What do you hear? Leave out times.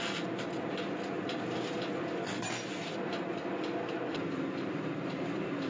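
Glass door of a small Toffy toaster oven being shut.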